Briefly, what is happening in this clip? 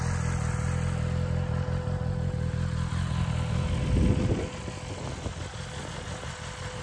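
Wind rushing over the microphone on a moving BMW S1000RR sport bike, with the inline-four engine running at a steady cruise underneath.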